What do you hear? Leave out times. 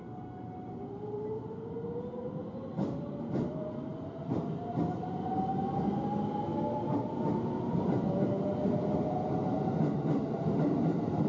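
JR West 281 series limited express train pulling away from a station platform.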